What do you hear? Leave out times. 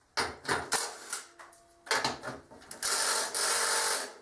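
Handheld power driver running in a string of short bursts, one of them longer, backing out the bolts that hold the front skid plate on the underside of a Honda TRX70 quad, with clinks of metal as the bolts and plate come loose.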